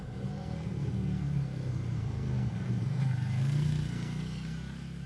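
A motor vehicle engine passing by: a low rumble that grows louder to a peak about three and a half seconds in, then fades.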